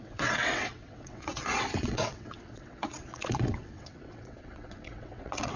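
Metal ladle stirring rice and beans in a pot of cooking liquid: four bouts of sloshing and scraping against the pot, one with a dull knock a little before the middle.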